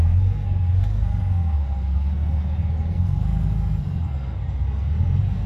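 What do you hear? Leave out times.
Modified off-road Jeep 4x4's engine running at low revs under load as it crawls over a steep dirt mound, a steady low rumble.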